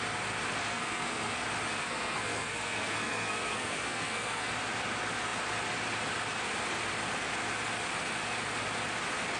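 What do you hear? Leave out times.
Logging truck's diesel engine running with a steady low hum over a constant wash of road noise.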